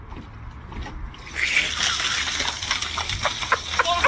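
Water gushing out of a plastic downpipe and splashing, starting suddenly about one and a half seconds in and running on loudly.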